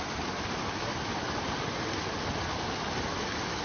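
Fountain water rushing and splashing in a steady, unbroken wash.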